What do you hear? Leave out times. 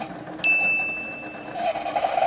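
Keurig single-serve coffee maker brewing.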